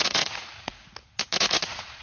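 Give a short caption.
Aerial fireworks going off in quick succession.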